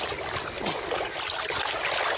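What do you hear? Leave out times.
Lake water splashing and sloshing irregularly, with a couple of sharper splashes.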